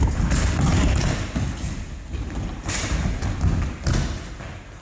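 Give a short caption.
Indoor football on a wooden gym floor: running footfalls, the ball thudding off feet and floor at irregular moments, echoing in a large hall.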